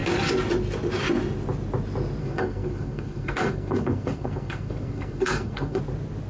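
Plastic drive tray of a QNAP TVS-472XT NAS clicking as it is handled and slid into its drive bay. Soft rattling clicks come first, then three sharp clicks a second or two apart as the tray seats and latches.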